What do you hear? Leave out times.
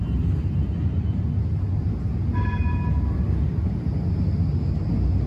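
Articulated tram approaching and passing through a premetro tunnel. The low rumble of its wheels on the rails grows steadily louder as it nears.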